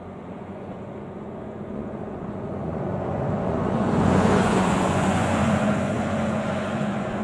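Niigata-built AN8800-series single-car diesel railcar running on the line, its engine giving a steady hum. The noise swells to its loudest about halfway through, then eases off.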